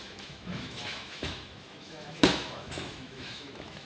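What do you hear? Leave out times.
Boxing punches landing on pads.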